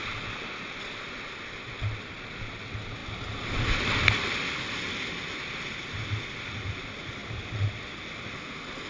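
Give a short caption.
Rushing whitewater of a steep creek rapid, heard close up from a canoe running it, with scattered low thumps of water and hull.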